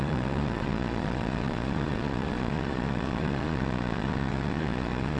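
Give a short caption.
Steady low hum of a distant approaching Amtrak Northeast Regional train.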